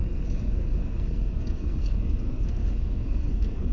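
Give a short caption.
Steady low rumble inside a car's cabin while the car stands still in traffic, with its engine idling and other vehicles around it.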